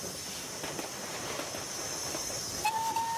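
Steam locomotive running with a steady hiss of steam, heard from the cab. About two and a half seconds in there is one short steam-whistle blast, lasting under a second.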